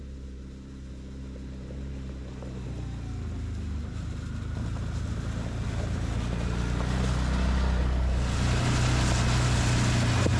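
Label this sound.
ATV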